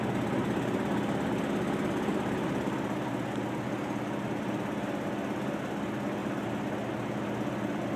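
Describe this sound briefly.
Top-loading washing machine in its spin cycle, the tub spinning fast with a steady mechanical running hum.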